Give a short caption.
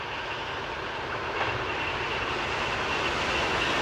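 Freight train led by two Pacific National NR-class diesel-electric locomotives approaching and passing close by.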